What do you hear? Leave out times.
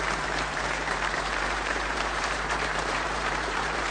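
A large hall audience applauding steadily and without a break: a standing ovation greeting the speaker just announced. A steady low hum from the old recording runs underneath.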